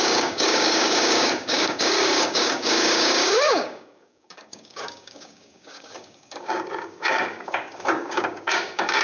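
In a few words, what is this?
impact gun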